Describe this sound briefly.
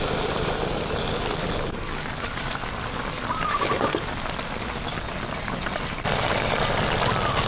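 Sauce and food sizzling in a hot wok.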